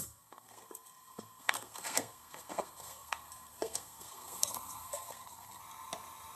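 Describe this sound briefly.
Hard plastic pieces of a Hot Wheels Race & Rinse car wash playset clicking, clacking and knocking as they are handled and fitted together.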